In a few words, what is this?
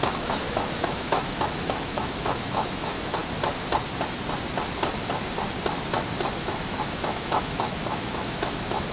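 computer clicks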